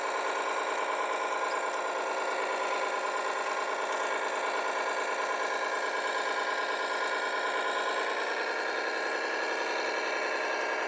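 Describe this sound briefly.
Radio-controlled hydraulic tipper truck running, a steady mechanical hum and whine.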